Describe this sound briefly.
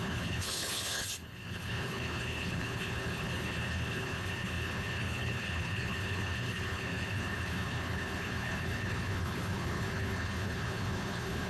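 Okuma Multus mill-turn machine milling a pocket in a round metal workpiece under coolant: a steady machining noise with a high, even whine.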